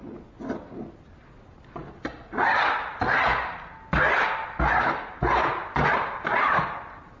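Metal putty knife scraped in a run of short, quick strokes across fiberglass mesh tape and textured drywall, pressing the tape flat over the patch. Fainter scratching from the tape being laid comes first; the loud strokes start about two and a half seconds in, seven or eight of them.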